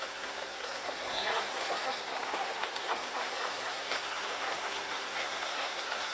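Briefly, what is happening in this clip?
Metre-gauge steam tank locomotive working a train, a steady mix of exhaust and steam hiss with the running noise of wheels and carriages on the track.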